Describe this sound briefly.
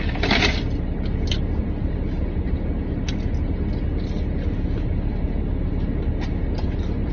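Close-up chewing of a burger and fries.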